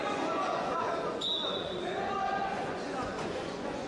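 Voices talking and calling in a large, echoing sports hall during a wrestling bout, with a short, sharp high-pitched squeak about one and a half seconds in.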